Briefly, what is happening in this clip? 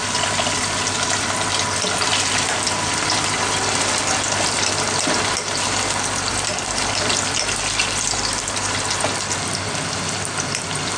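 Raw potato strips for french fries deep-frying in a pot of hot oil.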